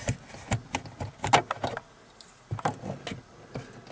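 Irregular sharp plastic clicks and knocks, about a dozen, from handling the storage compartment of a car's overhead console as a pair of glasses and a small flashlight are put into it.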